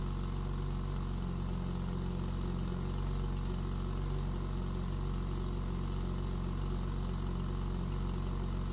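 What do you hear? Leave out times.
Twin-turbo flat-six of a 1000whp Porsche 996 Turbo running on E85, idling steadily through its exhaust.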